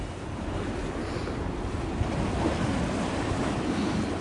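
Steady seaside ambience: wind and small waves washing, with a low steady rumble underneath.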